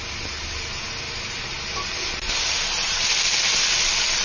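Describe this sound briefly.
Vegetable masala frying in a kadai.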